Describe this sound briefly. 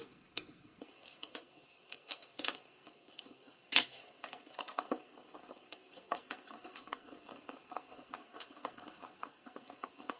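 Small screws being driven by hand with a screwdriver into a black plastic handheld case: long runs of fine, scratchy clicking as the screws turn, with several sharper clicks and knocks as the case and tools are handled.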